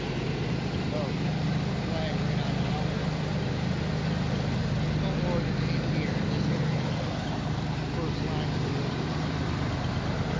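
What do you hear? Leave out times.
Toro ProCore 648 greens aerifier running while aerifying a green: its engine and tine drive are loud and steady, with a fast, even pulsing.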